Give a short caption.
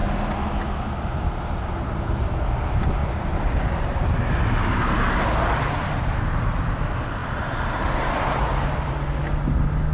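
Heavy diesel tractor-trailers and other traffic passing on a city street.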